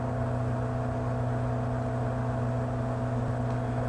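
Steady low electrical hum made of a few fixed tones, with a faint hiss under it and nothing else happening.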